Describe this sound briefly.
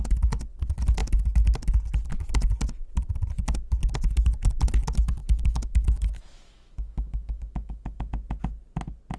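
Typing on the 2022 Asus ROG Zephyrus G14 laptop keyboard: rapid, irregular key clicks.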